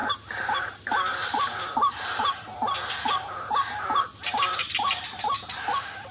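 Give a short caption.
White-breasted waterhen (ruak-ruak) lure call.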